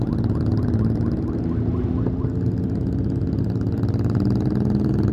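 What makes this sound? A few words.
siren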